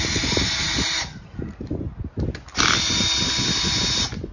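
Cordless drill-driver running in two short bursts, each about a second and a half long with a pause between, backing out the screw of a circuit-breaker terminal to open it for a neutral wire.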